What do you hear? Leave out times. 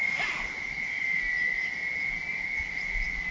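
Frogs calling from the reeds: one continuous high-pitched trill, with three faint clicks along the way.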